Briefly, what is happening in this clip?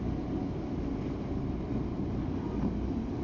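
Boat engines running steadily, a loud low drone from a speedboat and a small outboard-powered wooden boat out on the water.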